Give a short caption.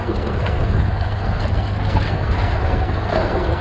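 Water sloshing and trickling around a small fishing boat, over a steady low rumble, with faint scattered knocks.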